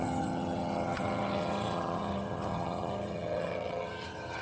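Yak-54 RC model airplane's motor and propeller droning steadily overhead in flight, slowly fading and dropping in pitch near the end.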